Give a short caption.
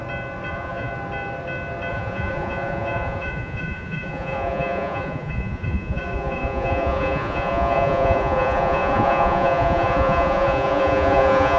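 Freight locomotive's air horn sounding a chord in a series of long blasts with short breaks, growing louder as the train approaches, the last two blasts the loudest.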